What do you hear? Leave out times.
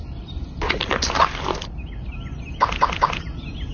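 Bursts of rapid tapping and scraping as wet cement is knocked and scraped out of a small plastic cup.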